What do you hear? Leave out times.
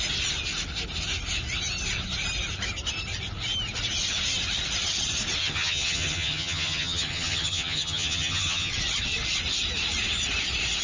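A large flock of black-headed gulls calling continuously in a dense chorus of high, harsh, overlapping calls as they swarm for food.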